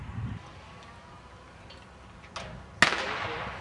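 A single sharp clack about three seconds in, trailing off in a short rattle, from the plastic vanes of a Vertec vertical-jump tester being struck. A softer click comes half a second before it.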